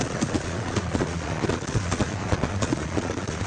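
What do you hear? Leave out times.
Fireworks finale barrage: a dense, continuous run of rapid shell bursts and crackling, loud throughout.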